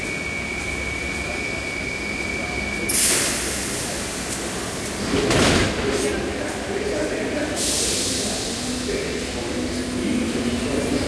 Medellin Metro Busy Frequent Walla Stereo
Ambience and walla from a Medellin's metro station with frequent trains passing by Stereo. Recorded with Zoom H3-VR.
Crowd, Walla, Waiting-Subway, Busy-Subway, Ambience, Metro